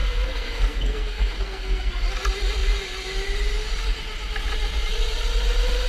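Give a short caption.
Electric go-kart motor whining, heard from a camera mounted on the kart. The pitch climbs as the kart speeds up and sinks as it slows.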